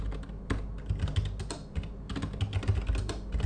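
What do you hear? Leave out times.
Typing on an Alice-layout custom mechanical keyboard in a POM case with ZealPC Zilent V2 67 g silent tactile switches, keystrokes in quick continuous runs.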